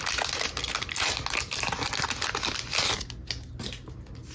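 A foil Pokémon booster pack wrapper being torn open and crinkled: a dense crackle for about three seconds, loudest at the start and about a second in, then thinning to a few light clicks.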